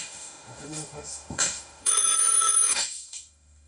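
A telephone bell rings in one loud burst just under a second long, about two seconds in.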